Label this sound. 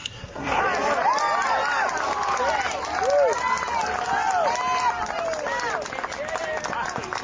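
baseball bat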